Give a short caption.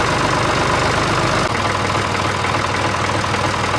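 Tractor engine idling steadily with an even chugging pulse, shifting slightly a few times where the sound is cut.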